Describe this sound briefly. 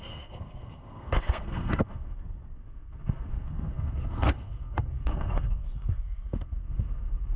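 Wind buffeting the microphone in a steady low rumble, with several sharp knocks and bumps from a caught smallmouth bass being handled in a plastic kayak.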